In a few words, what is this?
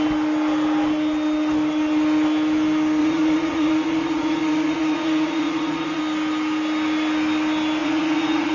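vacuum cleaner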